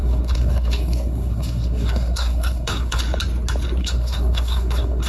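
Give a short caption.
Light, irregular clicks and taps of hand-fitted fasteners going onto the ends of a lawn edger's handle cross bar, over a low steady hum.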